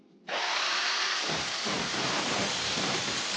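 A handheld angle grinder switched on about half a second in and spinning up at once to a loud, steady running noise. From about one and a half seconds in, its disc grinds through a metal piece with a rough, heavier sound for about two seconds.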